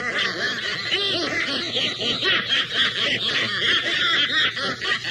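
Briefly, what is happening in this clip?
Several men laughing together, their laughs overlapping continuously.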